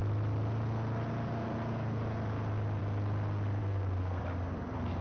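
Engine of a side-by-side ATV running at a steady cruising speed, a constant low drone with road and ride noise, heard from inside its open cab.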